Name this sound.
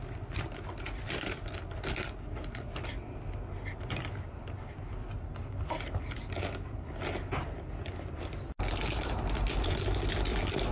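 handling noise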